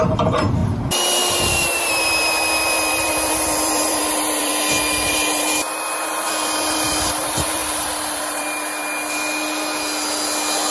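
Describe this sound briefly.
Handheld electric drum sander running steadily as its abrasive roller strips weathered paint off a wooden plank.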